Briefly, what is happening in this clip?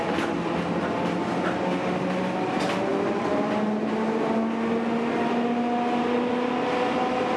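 Vintage electric tram running, heard from inside the driver's cab.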